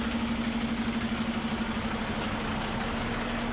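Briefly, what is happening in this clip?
Semi truck's diesel engine running steadily with an even drone.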